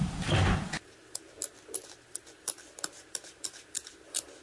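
Scissors snipping through the folded-under seam allowance of double-faced knit fleece (futer): a steady series of short, crisp snips, about three a second, starting about a second in.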